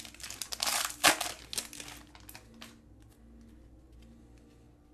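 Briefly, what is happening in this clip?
Foil wrapper of a Panini Prizm basketball card pack being torn open and crinkled.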